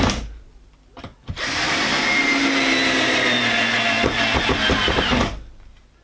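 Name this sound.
cordless drill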